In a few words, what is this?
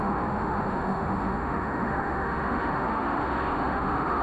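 outdoor ambience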